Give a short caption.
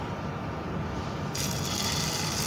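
Beaten egg sizzling as it is poured into a hot nonstick frying pan.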